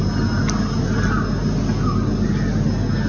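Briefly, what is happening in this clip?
Steady low rumble of distant traffic.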